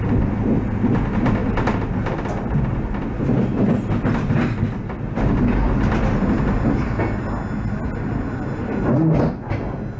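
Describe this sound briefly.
Train running over the tracks and switches: a steady low rumble with irregular clicks and knocks as the wheels cross rail joints and points.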